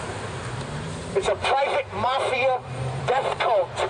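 A man shouting through a megaphone, starting about one and a half seconds in, his amplified voice thin and lacking bass. Under it, a passing vehicle's engine hums in street traffic.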